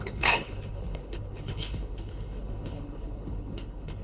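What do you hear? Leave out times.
Kitchen dishes and cutlery clinking and knocking on the counter over a steady low hum.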